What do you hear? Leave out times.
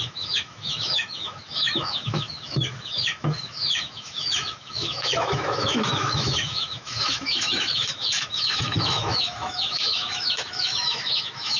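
Chickens clucking and chirping all through, with several knocks and rustles over them.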